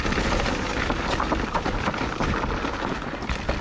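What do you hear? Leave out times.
Mountain bike ridden fast down a rough trail: wind buffeting the on-bike or helmet camera's microphone as a heavy rumble, with tyre noise and frequent knocks and rattles from the bike over roots and rocks.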